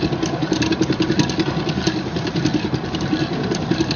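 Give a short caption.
Electric mixer running steadily, beating cake batter as the flour and baking powder are incorporated, alternating with the liquid.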